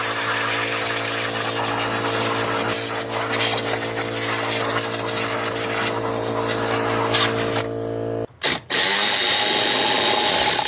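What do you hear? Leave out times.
A machine motor running with a steady low hum.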